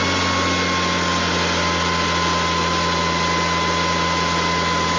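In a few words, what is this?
fertilizer spreader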